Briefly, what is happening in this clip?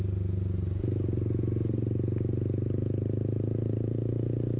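Yamaha MT-15's 155 cc single-cylinder engine running under way through an aftermarket Akrapovic exhaust. Its pitch rises and falls several times as the throttle opens and closes.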